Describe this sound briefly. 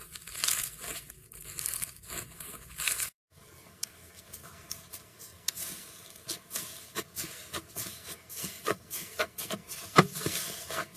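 Hands squeezing and stretching slime, a dense crackling and popping full of small clicks, in three short stretches.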